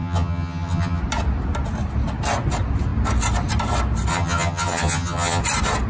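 Grass Buster deck scraper scraping clumped grass off the underside of a mower deck around a spindle, in a fast run of short, irregular strokes.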